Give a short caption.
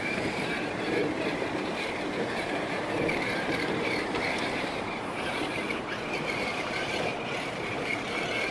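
Axial Trail Honcho RC crawler's electric motor and gear drive whining as the truck crawls over rocks.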